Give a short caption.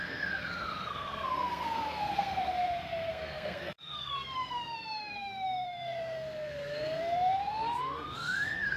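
Fire engine siren wailing slowly, over a low engine rumble.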